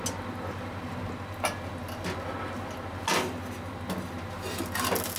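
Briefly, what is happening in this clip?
Kitchen clatter while a stir-fry is plated.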